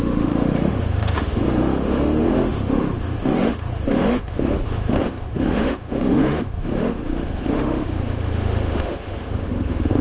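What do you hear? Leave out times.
Yamaha YZ250FX dirt bike's 250cc four-stroke single-cylinder engine, revving up and backing off over and over while it is ridden along a bumpy woods trail.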